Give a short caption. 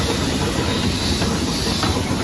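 Small Exmoor-built steam locomotive running along the track, heard from its footplate: a steady rumble of wheels on rail with light clicks and a hiss of steam.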